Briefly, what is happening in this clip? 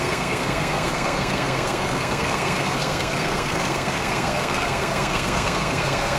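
Chicken karahi simmering in a wok on a gas stove: a steady sizzling hiss of the bubbling sauce, unbroken throughout.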